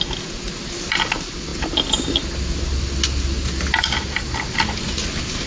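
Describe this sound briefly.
Scattered sharp clicks and taps of squirrels clambering on a wooden feeder and handling peanuts in the shell.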